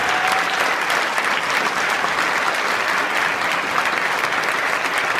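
Audience applauding steadily: many hands clapping in a dense, even wash.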